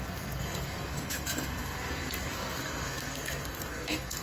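Steel ladle stirring chicken pieces in gravy inside an aluminium pressure cooker: soft wet squishing with a few light clicks of the ladle against the pot, over a steady low hum.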